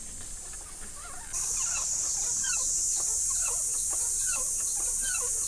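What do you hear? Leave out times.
Outdoor animal ambience.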